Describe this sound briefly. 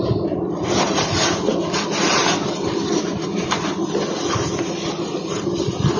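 Paper and cardstock of a handmade gift box being handled as its flaps and photo panels are opened and folded.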